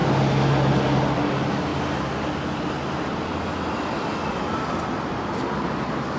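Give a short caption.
Road traffic noise.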